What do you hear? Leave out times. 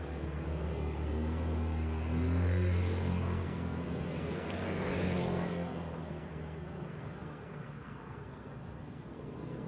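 Motor vehicles passing on a street, their engines rising and falling in pitch as they come and go.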